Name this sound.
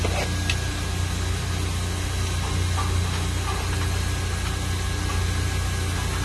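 power drill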